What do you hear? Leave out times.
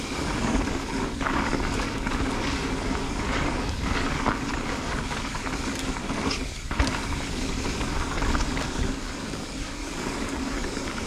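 Mountain bike riding fast down a loose gravel dirt trail: steady rumble of the tyres over dirt and stones with wind rushing past the camera, and occasional knocks and rattles from the bike over bumps.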